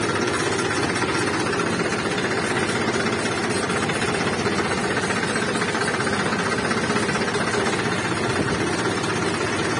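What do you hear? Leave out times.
Diesel farm tractor engine running steadily with a rattling clatter as the tractor drives along a dirt track.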